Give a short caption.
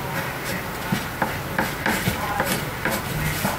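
Pencil sketching on paper: faint, irregular scratchy strokes and light taps.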